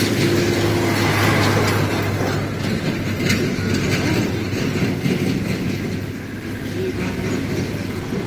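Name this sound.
rumble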